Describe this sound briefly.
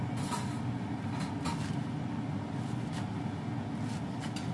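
Kitchen knife chopping spring onions on a wooden cutting board: short, irregular taps of the blade on the board. Under it runs a steady low rumble.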